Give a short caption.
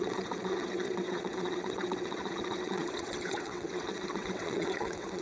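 Underwater ambience picked up by a camera in a waterproof housing.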